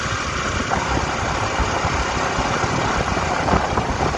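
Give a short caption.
Motorcycle cruising steadily at around 56 km/h, its engine and exhaust running under heavy wind buffeting on the microphone.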